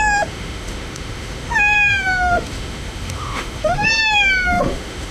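A cat meowing three times, each meow high-pitched, lasting under a second and falling slightly in pitch. Just before the end comes a brief, fast-rising whistle, the loudest moment.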